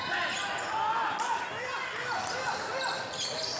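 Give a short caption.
Basketball bouncing on a hardwood gym floor during play, with a steady hubbub of many overlapping voices from spectators and players, ringing in a large hall.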